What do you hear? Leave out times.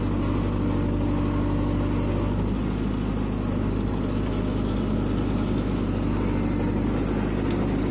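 Diesel engine of a JCB 3DX backhoe loader running steadily as its backhoe digs and loads soil into a tractor trolley.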